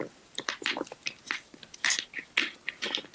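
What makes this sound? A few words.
clicks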